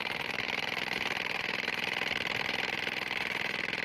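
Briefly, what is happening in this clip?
Corded electric demolition hammer chiselling into hard rock in the ground.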